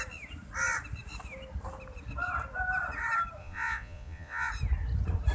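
Chickens calling in a string of short, pitched clucks and cackles, with a low rumble near the end.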